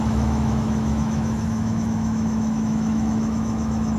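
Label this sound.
cricket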